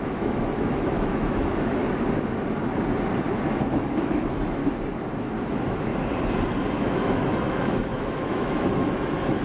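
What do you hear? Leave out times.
Moscow Metro 81-740/741 'Rusich' train running between stations, heard from inside the car: a steady rumble with scattered clicks of the wheels over the rails.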